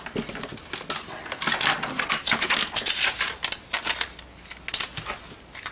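An irregular run of light clicks and scratchy rustles of paper and stamping supplies being handled on a worktable.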